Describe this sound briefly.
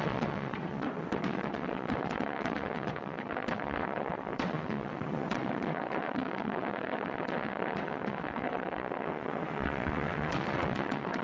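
Aerial fireworks shells bursting in a continuous barrage.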